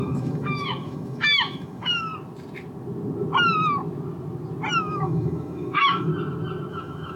Sound effects > Animals
Some seagulls fly overhead squawking. Recorded on a back-garden in a small town in the UK. Afternoon of saturday 12-Apr-2025. Sunny, temperature ~18C, slight breeze. Noise reduction applied in Audacity to remove airplane and distant traffic noise.
field-recording, bird, Dare2025-05